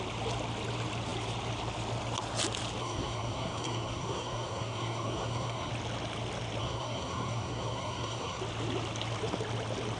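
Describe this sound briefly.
Steady rush of a flowing creek.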